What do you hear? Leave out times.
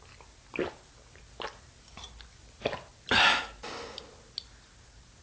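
A person drinking juice from a glass: a few soft swallowing and mouth clicks.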